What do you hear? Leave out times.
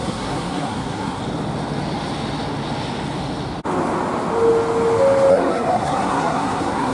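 Town street sound with road traffic passing on wet roads, in several short stretches that change abruptly.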